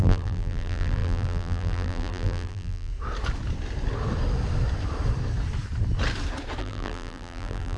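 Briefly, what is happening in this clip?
Mountain bike descending a dirt flow trail: a heavy rumble of wind on the camera's microphone and tyres rolling over loose dirt, with a few sharp thumps and rattles as the bike hits bumps and jumps.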